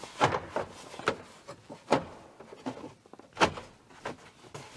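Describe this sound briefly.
Plastic dashboard trim panels on a pickup truck being handled and pressed back into place by hand.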